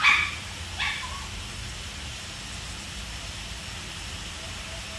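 A dog barking: the last barks of a short run in the first half second, then one more bark about a second in.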